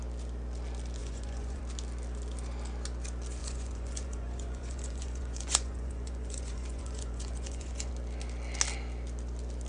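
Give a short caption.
Trading-card deck packaging being torn open and crinkled by hand, with a few sharp clicks and snaps.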